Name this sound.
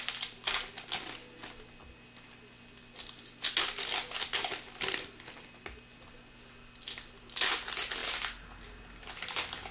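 card pack wrapper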